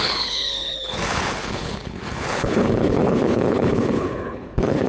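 Fireworks display going off: dense crackling with scattered sharp bangs, and a gliding whistle in the first second. It fades a little, then a loud burst starts near the end.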